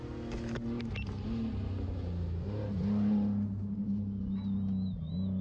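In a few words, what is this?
vehicle engine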